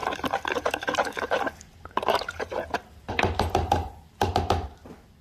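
A spoon stirring a liquid mix of beef broth, Worcestershire sauce and seasonings in a bowl, clinking quickly against the sides for about two seconds, then in a few shorter sloshing bouts, with a brief louder noise near the end.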